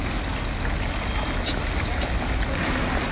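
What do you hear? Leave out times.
Wet chewing and sucking on pieces of cooked small octopus, heard as irregular sharp mouth clicks over a steady low rumble.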